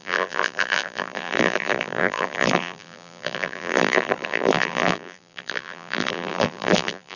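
Cardboard shipping box being handled and pulled open by hand: irregular taps, clicks and scrapes, with a few sharper knocks at about two and a half, four and a half and six and a half seconds in.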